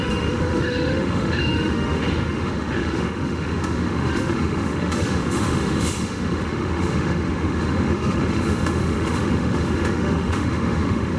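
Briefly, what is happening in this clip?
A train running past: the steady rumble of the locomotive and railcars.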